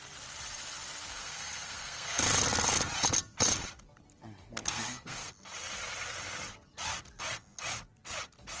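Makita TD110D 12V cordless impact driver drilling into thick aluminium with a hex-shank bit. It runs steadily at first, turns louder and rougher about two and a half seconds in as the bit bites into the metal, then runs in a series of short bursts on and off the trigger.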